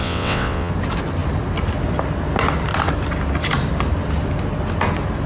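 Paper being folded and creased by hand, rustling quietly with a few sharp crisp clicks, the loudest about two and a half seconds in.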